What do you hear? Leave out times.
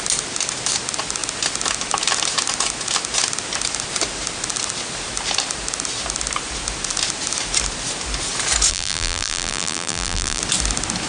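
Origami paper crinkling and crackling as it is folded and creased by hand, with many small irregular clicks.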